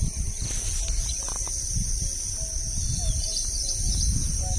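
Rural field ambience: wind buffeting the microphone, a steady high-pitched insect drone, and faint short bird calls now and then.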